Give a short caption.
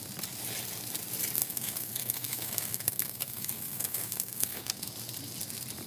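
Burning charcoal crackling with faint scattered ticks and rustles as a metal rake spreads the coals evenly under a tunnel barbecue.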